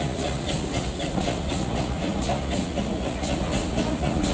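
Steam tank locomotive and its carriages approaching at low speed: a steady rumble with hissing steam and regular clicks from the wheels and rails, growing louder toward the end.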